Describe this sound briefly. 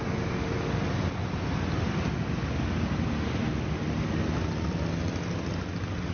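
A long column of motorcycles riding past one after another, many engines running at once in a steady mass of engine noise from cruisers and sport bikes.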